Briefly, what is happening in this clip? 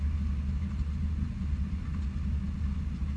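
Boeing 787-9 cabin noise, a steady low rumble, first during the descent.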